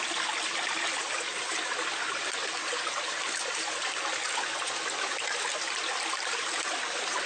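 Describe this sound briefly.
Shallow stream trickling steadily over stones, with a dozen or so sharp clicks and taps of oyster shell against a steel cleaver as a large oyster is pried open in the water.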